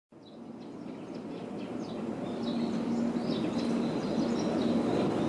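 Outdoor ambience fading in from silence, with birds chirping over a low hum that comes and goes.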